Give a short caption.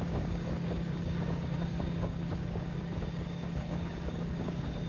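Mercury outboard motor pushing a pontoon boat under way, a steady drone that holds at one pitch over the rush of the churning wake. The motor is running well.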